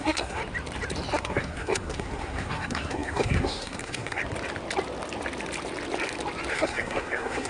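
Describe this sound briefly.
Mallard ducks quacking among a crowd of waterbirds.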